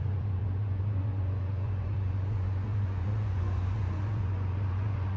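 Steady low machine hum over a faint, even hiss, holding at one level throughout.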